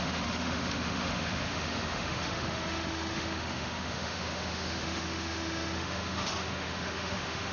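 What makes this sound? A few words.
excavator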